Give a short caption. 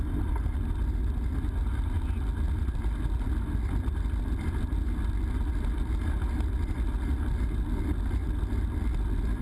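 Steady low rumble of wind and riding noise buffeting a GoPro's microphone on a moving bicycle.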